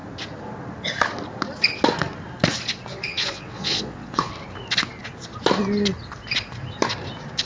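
Tennis balls struck by rackets and bouncing on a hard court during a rally: sharp pops a second or a few seconds apart, the loudest about five and a half seconds in, with lighter taps and footsteps between.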